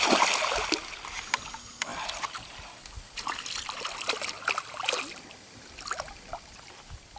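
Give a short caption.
A large silver pike thrashing and splashing at the water's surface beside a boat while hooked on a rod. There are two rushes of splashing.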